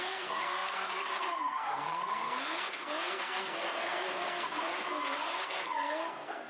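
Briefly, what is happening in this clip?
Nissan 370Z drift car, a 600 HP build, revving hard up and down over and over while its rear tyres squeal as it drifts in tight circles.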